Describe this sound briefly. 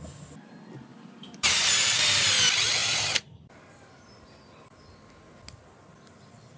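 Cordless drill boring a hole through a thin square of grey PVC sheet.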